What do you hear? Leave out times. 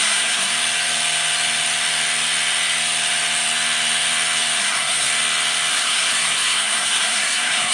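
Portable electric pressure washer running steadily, its motor hum mixed with the hiss of the water jet, used to wash a split-type aircon indoor unit.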